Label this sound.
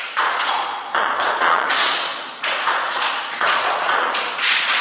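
table tennis ball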